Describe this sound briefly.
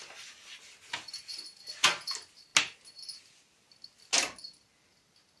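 A cat playing on a hard floor: scuffling and rustling.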